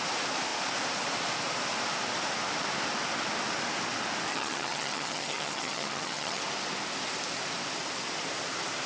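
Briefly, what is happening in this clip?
Heavy rain falling steadily.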